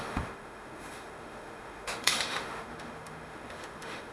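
Metal tools being handled: a few sharp clicks at the start and a short burst of clinking and rattling about two seconds in, like a socket and bolts knocking together, over a low steady hum.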